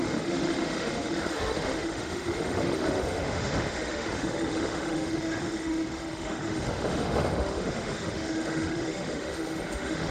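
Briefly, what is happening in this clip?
Jet airliner engines running with a steady rumble and a faint hum that comes and goes, with wind buffeting the microphone.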